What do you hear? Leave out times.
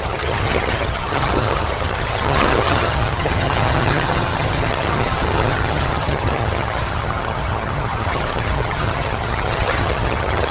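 Felt-tip marker scratching across paper in repeated colouring strokes, a faint, soft swishing that swells and fades with each stroke.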